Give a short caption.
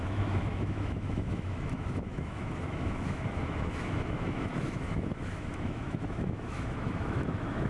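Steady road noise inside a car cruising at highway speed: an even rush of tyre and wind noise over a low drone.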